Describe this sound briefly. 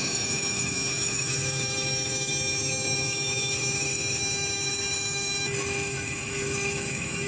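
Spindle of a small CNC micro mill running steadily.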